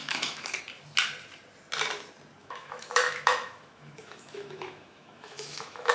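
Plastic supplement bottle being handled and opened: a handful of sharp clicks and rattles from the cap and the pills inside.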